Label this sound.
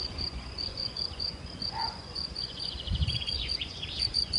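cricket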